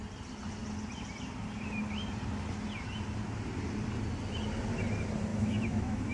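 A bird singing a string of short, sliding chirps over a steady low hum, with one sharp click near the end.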